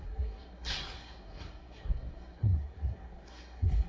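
A sheet of paper rustling as it is handled, about a second in, then a few dull low thumps. A faint steady hum lies underneath.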